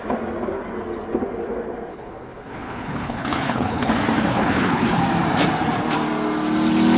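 McLaren 650S GT3 race car's 3.8-litre twin-turbo V8 approaching on track, with a few sharp cracks midway. It then accelerates away, its pitch rising loudest near the end before easing off.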